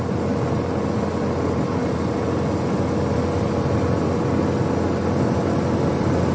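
Steady engine hum and wind rush from the race broadcast's on-course sound, with a faint steady tone through it.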